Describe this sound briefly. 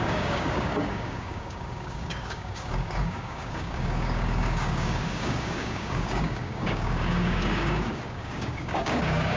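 Heavy diesel earthmoving machine's engine running under load, its note shifting as it works.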